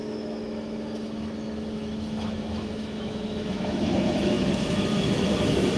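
WAG-12 twin-section electric locomotive running light past at close range: a steady hum of several tones, then, about three and a half seconds in, louder wheel-on-rail noise as it draws level.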